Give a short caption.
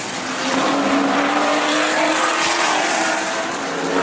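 Several sportsman stock car engines running at racing speed, their pitch rising and falling as the cars go through the turns and straights.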